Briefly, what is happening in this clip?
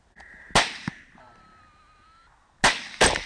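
Rifle shots at feral hogs.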